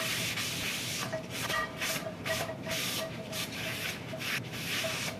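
Paper towel rubbing over the inside of a carbon steel skillet, a scrubbing hiss in uneven strokes, as excess flaxseed oil is wiped off to leave a light coat for seasoning.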